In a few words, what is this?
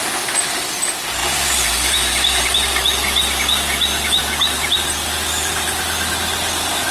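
truck engine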